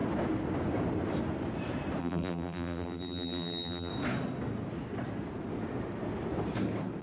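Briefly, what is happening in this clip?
Freight train cars rolling on curved track.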